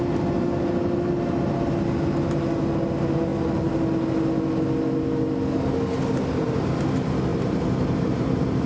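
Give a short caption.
Interior sound of a 2009 Alexander Dennis Enviro 400 (Trident 2) double-decker bus under way.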